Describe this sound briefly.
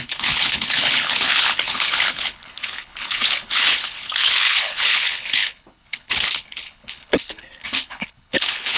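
Small plastic Lego pieces clattering as a bag of them is tipped out onto a tabletop and stirred around by hand.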